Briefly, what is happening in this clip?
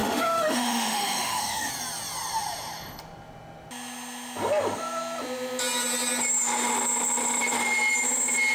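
CNC router with a tapered ballnose bit in its spindle.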